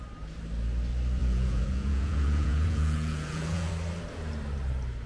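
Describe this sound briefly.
Street traffic: a motor vehicle's engine grows louder as it passes close.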